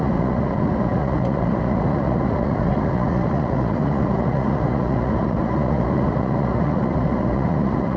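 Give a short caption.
Steady cabin noise inside a Boeing 767-400ER airliner: an even roar of the engines and airflow, with a thin steady whine on top.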